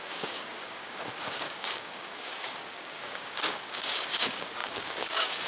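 Conifer branches rustling and snow crunching underfoot as branches are laid across the top of a snow wall: a run of irregular short rustles and crunches, thickest from about three and a half to five seconds in.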